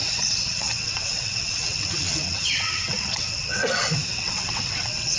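Steady, high-pitched insect drone of several even tones, with a short, loud falling call about three and a half seconds in.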